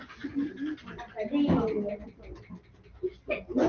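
A sneeze near the end, with faint talking in the background.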